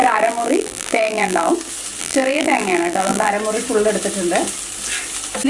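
A wooden spatula stirring and scraping grated coconut filling around a hot pan, with a light sizzle.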